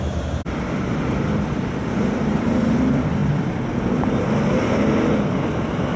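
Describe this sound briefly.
Heavy diesel log trucks hauling loaded log trailers drive past, a steady engine drone with tyre and road noise.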